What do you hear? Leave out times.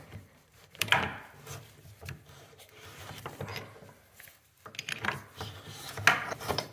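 Drain removal tool, levered with a screwdriver through its cross-hole, being turned counterclockwise to unscrew an old bathtub drain flange: irregular scraping, creaking and sharp clicks as the tool works in the drain and the old threads turn.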